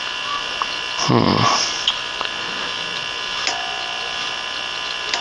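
Portable tube radio's speaker giving a faint hum and noise while it is tuned, with no stations coming in. A few small clicks, and after one of them a faint steady tone holds on to the end.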